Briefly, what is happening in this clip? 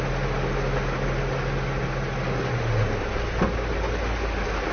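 Truck's diesel engine running, heard from inside the cab.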